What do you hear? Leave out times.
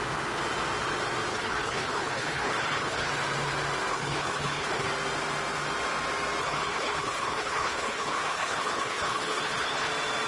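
Westinghouse J34 turbojet running, heard from in front of its intake: a loud, steady rush of air with a turbine whine that slowly rises in pitch as the engine speeds up.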